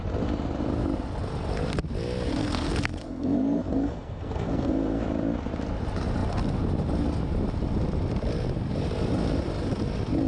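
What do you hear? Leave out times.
Dirt bike engine revving up and down over and over as it is ridden over rough trail, heard close from the rider's helmet.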